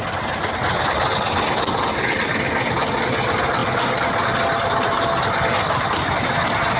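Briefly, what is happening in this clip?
Construction-site noise: a diesel engine running steadily with a low hum, with scattered light clicks and knocks.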